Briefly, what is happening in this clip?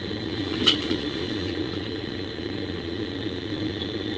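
Steady hiss and hum from a webcam microphone, with a few sharp clicks and taps from small packaged items being handled.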